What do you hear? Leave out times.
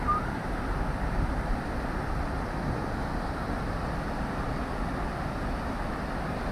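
Wind buffeting the microphone, a steady low rumble, over a continuous background rush of water from a weir.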